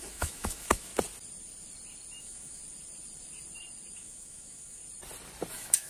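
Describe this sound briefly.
Insects, crickets, shrilling in a steady high-pitched tone.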